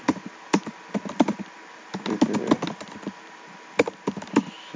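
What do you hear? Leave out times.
Computer keyboard typing: irregular runs of keystroke clicks with short pauses between them.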